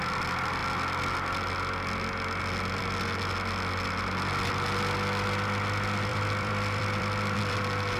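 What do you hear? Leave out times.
Motorcycle engine running under way, heard from a camera mounted on the bike.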